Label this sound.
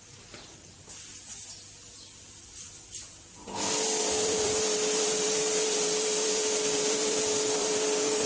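pressure washer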